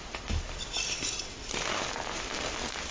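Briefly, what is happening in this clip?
Reformed gym chalk rounds and bars crunching and crumbling as they are squeezed and crushed by hand, with crisp crackles and soft powder rustling between.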